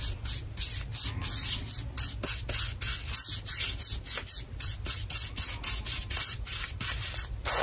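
A flat bristle paintbrush swishing across bare sanded wood in quick, repeated strokes, brushing on a base coat of paint. Faint and scratchy.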